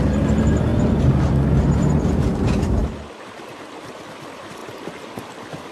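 Military truck engine running with a heavy low rumble. It cuts off abruptly about two and a half seconds in, leaving a quieter, steady rushing noise.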